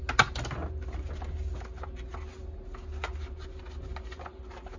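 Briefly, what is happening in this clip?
Sponge scrubbing a plastic washing machine detergent drawer with washing-up liquid: irregular rubbing and small clicks and knocks of the plastic being handled and turned.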